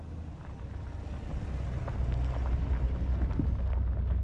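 GMC pickup truck driving past on a dirt and rock trail: a low engine rumble with tyres crackling over stones and twigs, growing louder as it nears and passes about three to four seconds in.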